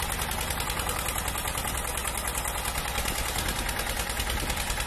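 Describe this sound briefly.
Toy tractor running with a steady, rapid mechanical clatter.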